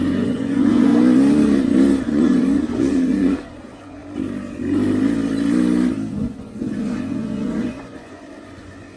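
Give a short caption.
Enduro motorcycle engine revving up and easing off again and again as the bike is ridden along a bumpy dirt trail, with the pitch swinging up and down through each surge.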